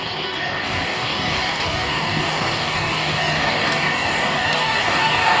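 Boeing 757's twin jet engines at takeoff thrust during its takeoff roll and lift-off: a steady jet noise that grows louder throughout, with a whine coming up near the end.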